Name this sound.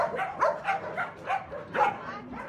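dogs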